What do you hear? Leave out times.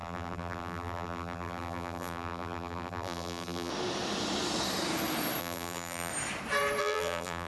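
Steady city street traffic noise.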